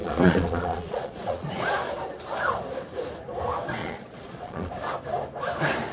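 Hand rubbing liquid petroleum jelly onto a BH Fitness i.Ridium Avant treadmill's deck under the lifted running belt: repeated rubbing strokes, about one a second. The machine is being lubricated because the deck lacks grease.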